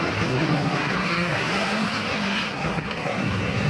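Unlimited banger race cars racing, several engines running at once at different pitches over a steady rush of noise.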